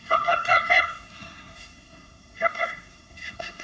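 White-headed caique calling: a quick run of about four short, steady-pitched calls, then a shorter double call about two seconds later, with a few light clicks near the end.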